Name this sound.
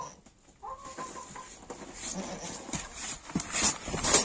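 rooster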